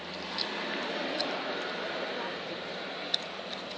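Steady outdoor background noise with faint, distant voices and a few light clicks.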